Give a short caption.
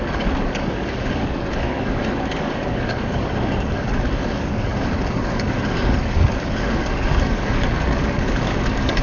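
Bicycle riding on paved road, heard from a handlebar-mounted camera.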